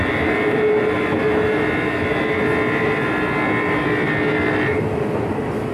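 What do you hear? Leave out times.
Gakunan Railway electric train running, heard from inside the car.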